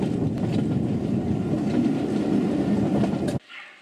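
Steady low rumble of a passenger coach running along the track, heard from the carriage window. It cuts off suddenly about three and a half seconds in.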